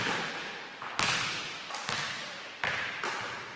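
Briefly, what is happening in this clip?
Basketballs bouncing on a hardwood gym floor and being caught and shot, a steady run of sharp hits that each echo through the hall.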